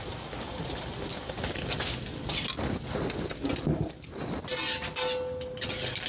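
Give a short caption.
Egg omelette batter frying in hot oil in a steel wok: a steady sizzle, with a metal spatula scraping and knocking against the wok.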